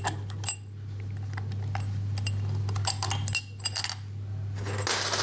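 Metal parts of a Delphi DP200 rotary diesel injection pump clicking and clinking as they are fitted into the pump housing by hand, over a steady low hum. A brief rush of noise comes about five seconds in.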